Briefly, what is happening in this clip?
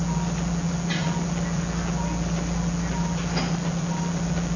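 Operating-room background.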